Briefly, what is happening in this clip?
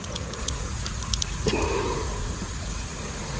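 Small metal clicks and taps of a hook remover working at a fishing hook in a turtle's mouth.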